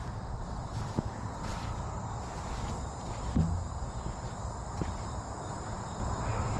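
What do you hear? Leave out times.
A steady chorus of crickets and other insects, a high buzzing with a slow pulsing rhythm.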